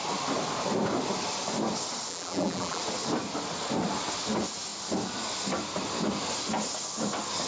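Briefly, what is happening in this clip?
Steam locomotive 53809, an S&DJR 7F 2-8-0, passing slowly with loud steam hiss from its cylinders.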